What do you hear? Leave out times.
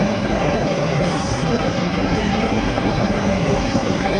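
Rubber extrusion line running: a steady mechanical drone with a constant hum over it.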